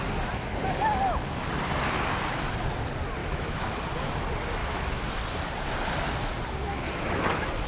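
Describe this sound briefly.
Surf washing onto a sandy beach, a steady wash of noise with wind rumbling on the microphone.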